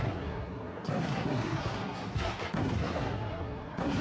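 Aerial firework shells bursting: a series of sharp bangs, roughly one a second, each followed by a long echoing rumble that fades away.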